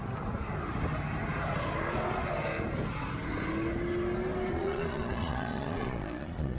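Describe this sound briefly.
Drift cars running on the track: a dense roar of engines and tyres.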